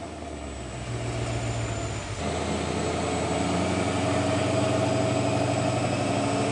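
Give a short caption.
Supercharged Mercedes E63 AMG M156 6.2-litre V8 on a chassis dyno.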